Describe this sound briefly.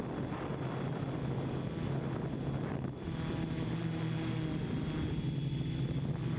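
Small camera aircraft's electric motors and propellers running steadily in flight, a constant low hum with a thin high whine over it.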